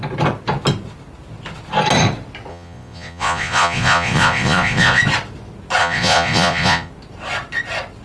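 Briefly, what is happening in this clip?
Hand file worked back and forth on a piece clamped in a bench vise.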